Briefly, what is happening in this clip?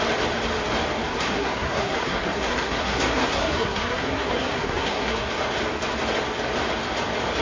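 Steady rain, an even rushing hiss with a few faint ticks of drops.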